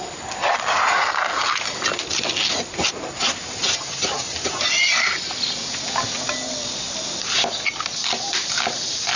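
Vegetables being rinsed by hand in water in a stainless steel bowl, then a kitchen knife chopping peppers and red onion on a wooden chopping block: sharp, irregular knocks that come in quick runs near the end.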